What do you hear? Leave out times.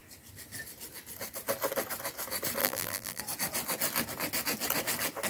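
Fast, even rasping strokes from hand work on a PVC water pipe at the base of a wall.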